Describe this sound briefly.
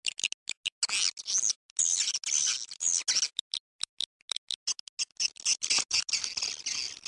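Swiftlet call recording (a mixed lure track for swiftlet nesting houses): rapid, high-pitched chirping and twittering from many birds, chopped by many brief silences.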